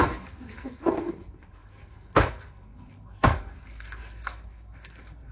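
Three sharp strikes of a metal hand tool against a brick wall as it is knocked down, the first about a quarter of half a second in and the others about two and three seconds later.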